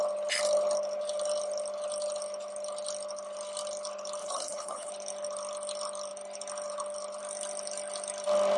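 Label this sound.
wood lathe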